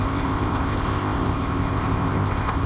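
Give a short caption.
Case 470B excavator's diesel engine running steadily under load as it works waste.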